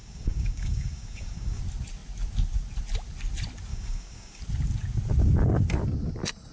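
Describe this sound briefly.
A plastic sit-on-top kayak being paddled: the paddle blade dipping and pulling through the water.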